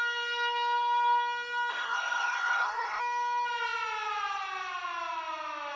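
A siren sound: one steady tone held for about four seconds, then falling slowly in pitch as it winds down, like a mechanical siren spinning down.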